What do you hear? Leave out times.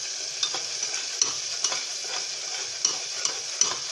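Masala paste of garlic, ginger, poppy seed and chilli frying in hot oil with browned onions, a steady sizzle.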